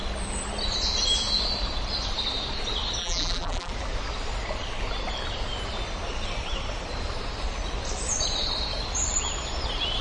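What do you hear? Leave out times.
Small birds chirping and twittering in many short calls over a steady hiss of outdoor ambience.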